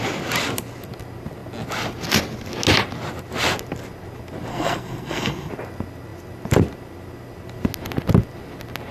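Rustling and handling noises with several sharp knocks, the loudest about six and a half seconds in and another about eight seconds in, as of things being moved about in a small kitchen.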